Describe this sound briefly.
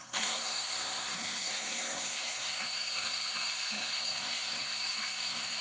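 X-Acto electric pencil sharpener grinding a colored pencil: after a few light knocks as the pencil is fitted.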